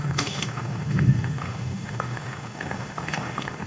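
Banana flower, potato, taro and tomato boiling in a metal wok: steady bubbling with many small pops.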